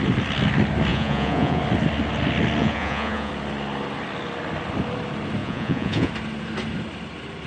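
Single-engine light taildragger airplane's piston engine and propeller running at high power as it lifts off and climbs out, a steady buzz that swells briefly near the end.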